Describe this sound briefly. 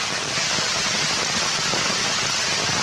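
Steady rain falling on forest foliage: an even hiss that does not let up.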